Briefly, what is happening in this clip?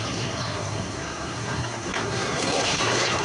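Pomegranate arils being poured from one steel basin into another.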